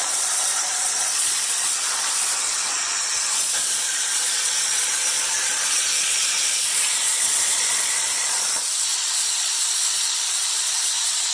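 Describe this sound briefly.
CNC plasma cutter torch cutting steel plate: a loud, steady hiss of the plasma arc and its air jet, starting abruptly as the arc strikes. The lower part of the sound shifts a few times as the torch moves along the cut.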